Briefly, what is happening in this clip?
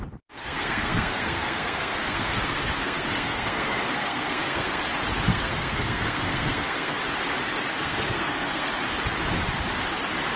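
River rapids rushing and churning around a wooden dugout canoe.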